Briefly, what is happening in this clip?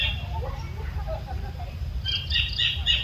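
A duckling peeping.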